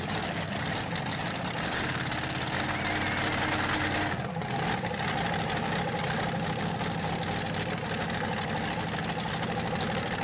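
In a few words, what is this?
tractor engine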